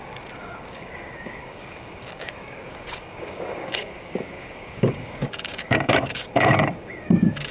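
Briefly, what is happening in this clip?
Red pull-cord manual food chopper in use on onions. First come several loud plastic knocks and clunks.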